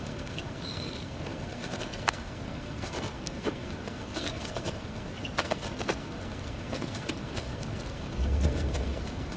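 Cloth rustling and scrunching with scattered small clicks and scratches as hands bunch a skirt's waistband casing to feed elastic through on a safety pin. There is a brief low thud near the end.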